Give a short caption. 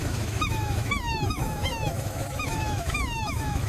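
Black swans calling.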